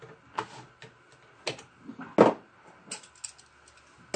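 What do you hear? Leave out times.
Needle-nose pliers clicking and tapping on metal PEX-style hose clamps as they are spread and worked off tubing, with the odd knock from handling a copper water manifold. The clicks are sparse and irregular.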